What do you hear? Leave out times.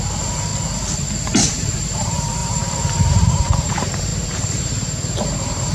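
Steady high-pitched insect drone over a low background rumble.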